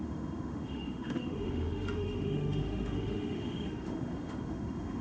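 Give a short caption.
Metal spatula clinking and scraping on a flat iron griddle as egg bhurji is chopped and stirred, in irregular sharp clinks over a steady low rumble.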